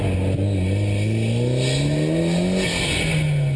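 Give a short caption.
Car engine working hard through an autocross run.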